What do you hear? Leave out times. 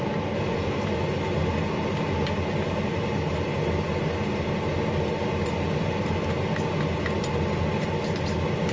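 A steady mechanical hum from a running motor, such as a fan, with scattered faint clicks of a spoon scraping chicken paste off the plastic blades of a pull-string food chopper.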